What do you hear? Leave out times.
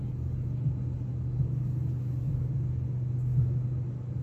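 Gondola cabin of a detachable cable car running along its haul rope, heard from inside as a steady low rumble with uneven low surges.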